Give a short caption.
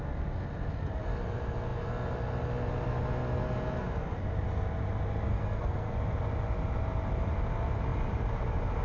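Italika Z 150 motorcycle's single-cylinder 150 cc engine running steadily at cruising speed, under a heavy rush of wind and road noise on the rider's camera.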